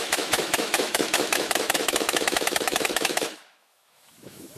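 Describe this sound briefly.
AA-12 fully automatic 12-gauge shotguns firing in rapid, evenly spaced shots.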